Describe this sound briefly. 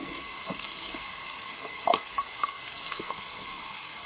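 Underwater ambience recorded by a submerged camera: a steady hiss with a thin steady tone, broken by scattered small pops and knocks.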